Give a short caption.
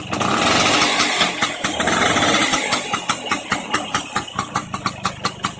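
Vespa Sprint VLB's two-stroke single-cylinder engine idling with even, rapid pulses.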